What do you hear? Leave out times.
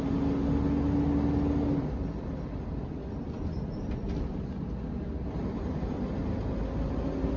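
Cabin sound of a 1998 Volvo B10BLE bus under way: its rear-mounted six-cylinder diesel and driveline hum steadily.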